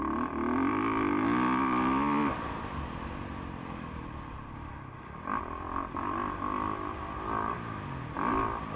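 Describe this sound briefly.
Dirt bike engine revving hard and backing off over and over, pitch rising under throttle and dropping as the throttle is rolled off, heard from a camera mounted on the bike.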